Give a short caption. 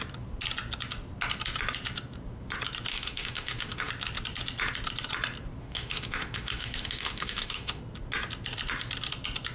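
Typing on an Exclusive E6.5 custom mechanical keyboard with tactile Cherry Ergo Clear switches on 52 g springs, a brass plate and GMK keycaps.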